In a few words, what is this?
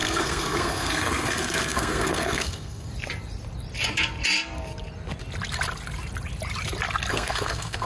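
water pouring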